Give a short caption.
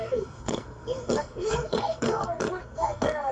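A person beatboxing into a handheld microphone.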